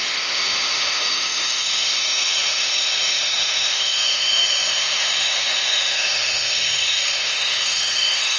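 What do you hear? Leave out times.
Handheld angle grinder with a masonry cutting blade cutting a natural stone ledger panel, its motor a steady high whine.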